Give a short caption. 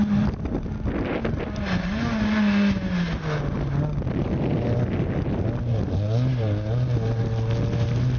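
Renault Clio R3 rally car's four-cylinder engine driven hard, its pitch climbing and falling again and again as it accelerates and lifts for bends, with steadier lower stretches between.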